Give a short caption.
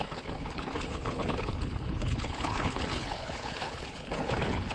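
Mountain bike being ridden over rough trail ground: a continuous rushing noise with frequent knocks and rattles from the bike.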